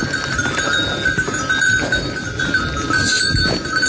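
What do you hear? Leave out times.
A flock of sheep moving and grazing, with bells ringing steadily and scattered clinks and knocks.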